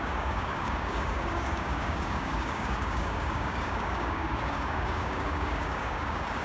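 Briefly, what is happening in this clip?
Steady background noise of a metro station corridor.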